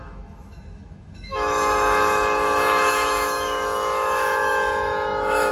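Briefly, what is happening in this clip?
Multi-note air horn of an EMD F-unit diesel locomotive sounding for a grade crossing.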